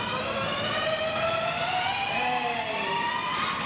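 Electric motor and gearbox of a child's battery-powered ride-on toy car whining as it drives across the floor, the whine rising slowly in pitch and fading out near the end.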